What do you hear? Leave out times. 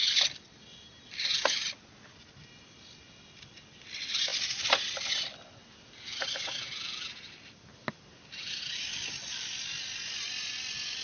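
Losi Micro Trail Trekker RC crawler's small electric motor and gear train whirring as it is driven, first in short bursts of throttle.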